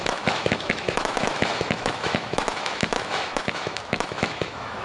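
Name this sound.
fireworks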